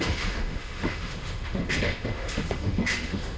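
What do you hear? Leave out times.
Double-decker bus's diesel engine idling while the bus stands still, a steady low rumble heard inside the bus, with frequent short rattles and knocks from the bodywork and fittings.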